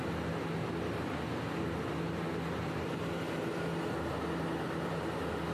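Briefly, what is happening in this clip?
Humidification plant's air system running around a rotary drum air filter: a steady, loud drone of rushing air and machinery with a constant low hum.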